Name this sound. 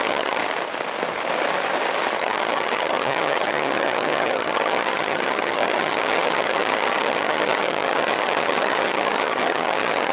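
rain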